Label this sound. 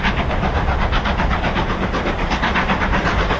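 steam train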